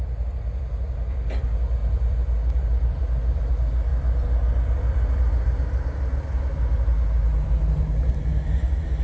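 Diesel locomotives running with a loud, steady, deep rumble.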